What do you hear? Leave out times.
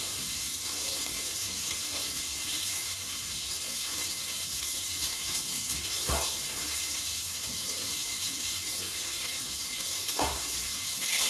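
Chicken pieces deep-frying in a pot of hot canola oil: a steady sizzle.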